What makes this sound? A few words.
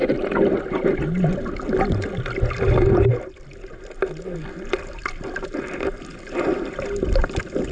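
water splashing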